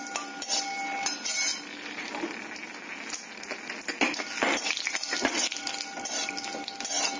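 Steel slotted spoon scraping and clinking against an iron kadai at irregular intervals, stirring dried red chillies roasting in a little sesame oil, with a light sizzle of the oil.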